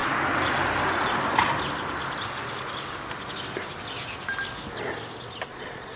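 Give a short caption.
Water swirling and sloshing in a plastic gold pan as concentrate is panned down to separate out the gold.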